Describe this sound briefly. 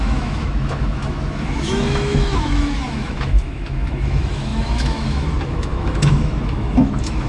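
A 5-ton electric forklift truck working from the cab: its electric drive and hydraulic pump motors whine up and down over a steady low rumble. Scattered sharp clicks and knocks come from the mast and cab.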